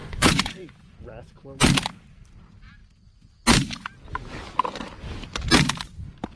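Shotgun fired five times in quick succession, the shots spaced about one to two seconds apart, the last right at the end. Canada geese honk between the shots.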